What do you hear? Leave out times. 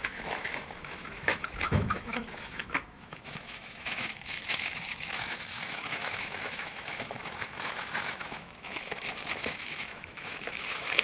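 Plastic packaging wrap crinkling and rustling as a parcel is unwrapped by hand, with many small irregular clicks and clinks of broken clay pottery pieces being handled in a steel plate.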